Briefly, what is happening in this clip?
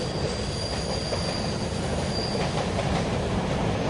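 Norfolk Southern freight train rolling past on a curve: a steady rumble and clatter of wheels on rail.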